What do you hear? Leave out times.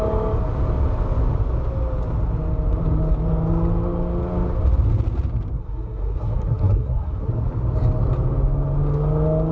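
Alfa Romeo SZ's 3.0-litre Busso V6 heard from inside the cabin under hard driving.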